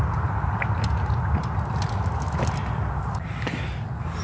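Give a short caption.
Steady faint hum of distant freeway traffic, with scattered small clicks and ticks close by.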